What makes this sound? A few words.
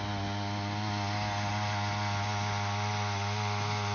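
ice auger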